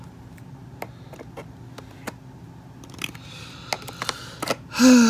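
Small flush cutters clicking as they snip the ties and plastic holding a doll in its box, then plastic packing rustling as it is handled. About four and a half seconds in comes the loudest sound: one drawn-out squeak falling in pitch for about a second, ending in a sharp click.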